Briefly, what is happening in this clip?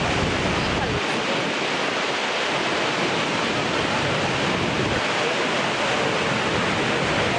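Steady, loud rush of water from Niagara's Horseshoe Falls plunging into the gorge.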